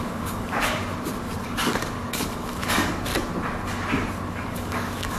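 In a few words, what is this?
trading cards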